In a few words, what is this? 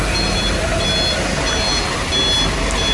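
reversing alarm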